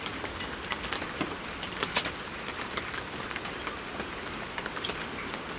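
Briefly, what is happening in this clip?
Steady rain pattering on a tarp shelter with scattered drips, under the low rumble of an aircraft passing overhead.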